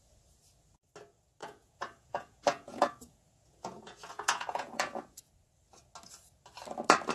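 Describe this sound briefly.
Hard toy animal figures being handled, tapping and clattering against a hard surface and against each other in irregular clusters of clicks.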